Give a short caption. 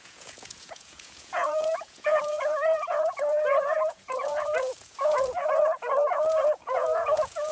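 Beagles baying on a rabbit's track: a run of short, repeated hound calls, overlapping and going on with only brief pauses, the sound of the pack giving tongue as it trails the running rabbit.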